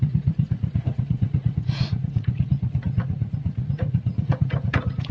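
The single-cylinder diesel engine of a two-wheel walking tractor running steadily with a fast, even chugging. A brief hiss comes about one and a half seconds in, and a few sharp clicks come a little before the end.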